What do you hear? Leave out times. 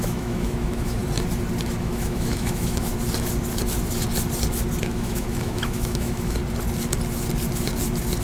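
Stack of Bowman baseball trading cards being thumbed through one card at a time: many small, irregular clicks and rustles of card stock sliding over card stock, over a faint steady hum.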